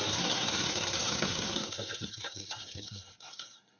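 Electric sewing machine running steadily as it stitches through layers of shirt fabric. It turns uneven about two seconds in and stops about three seconds in. A single click near the end.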